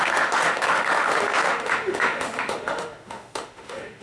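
Audience applauding, with voices mixed in; the clapping thins out and dies away near the end.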